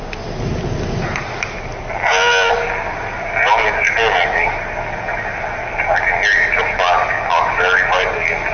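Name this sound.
voices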